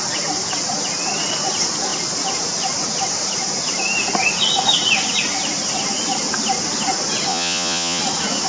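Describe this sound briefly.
Outdoor ambience.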